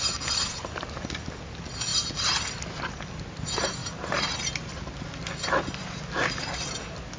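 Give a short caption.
Cleaver slicing scoring cuts into the skin of a raw pork leg on a wooden cutting board.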